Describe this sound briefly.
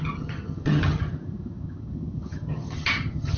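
Phone handling noise.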